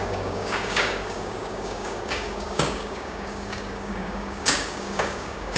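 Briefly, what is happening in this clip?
Several sharp, short clicks and light taps at irregular intervals.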